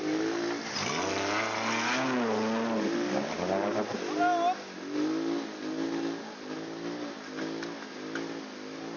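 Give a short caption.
Off-road buggy's engine revving over and over, rising and falling, as it sits bogged down in deep mud and water with its wheels churning. The loudest stretch.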